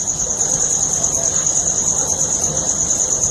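A cricket chirping steadily: a high, even pulsing trill at about ten pulses a second.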